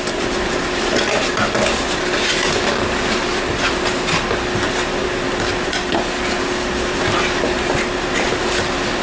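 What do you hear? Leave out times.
Cardboard Loot Crate box being unfolded and turned inside out by hand: irregular scrapes, rubs and taps of the cardboard, over a steady faint hum.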